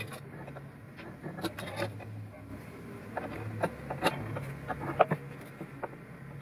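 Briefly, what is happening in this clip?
A carbon-steel knife blade and steel ruler clinking and tapping on a wooden workbench as the blade is handled and scribed.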